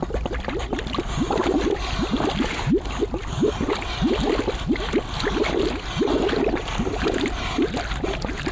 wasserorchester, blubber wanne
H2Orchester des Mobilen Musik Museums - Instrument Blubber Wanne - temporärer Standort - VW Autostadt
weitere Informationen unter